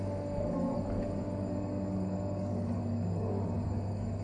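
Caterpillar 385C excavator's diesel engine and machinery running steadily, heard from inside the cab: a constant low drone with fainter higher tones that drift slightly in pitch.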